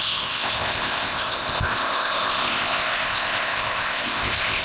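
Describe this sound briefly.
Flour-coated potato strips deep-frying in hot oil in a karahi.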